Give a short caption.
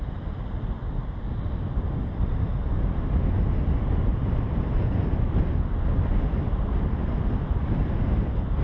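Wind buffeting the microphone and tyre noise from a BMW i3s driving along a country road, a dense rumble with no clear engine note.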